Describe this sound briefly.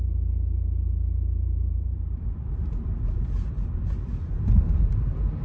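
Low rumble inside a car.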